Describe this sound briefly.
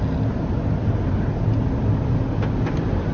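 Steady low drone of a PDQ AccuTrac 360 touchless car wash and the idling car, heard from inside the car's cabin as the wash cycle starts.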